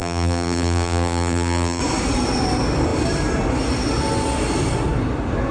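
Seoul Subway Line 5 train heard from inside the passenger car, running with a steady low rumble and a high-pitched wheel squeal from the rails that stops about four and a half seconds in.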